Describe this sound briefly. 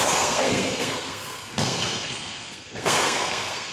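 Badminton racket strokes on a shuttlecock in a rally.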